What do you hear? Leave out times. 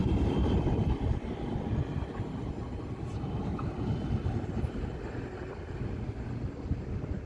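A DB Class 442 Talent 2 electric multiple unit running slowly past at close range: a steady low rumble of wheels and running gear.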